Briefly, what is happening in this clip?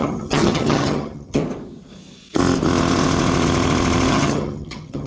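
Pneumatic air hammer with a chisel bit hammering at sheet steel, cutting an old channel off a truck bedside: a few short bursts.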